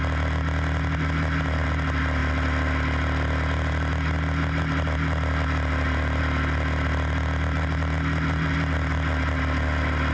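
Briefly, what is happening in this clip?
Quarter midget race car's single-cylinder engine running flat out, heard from on board.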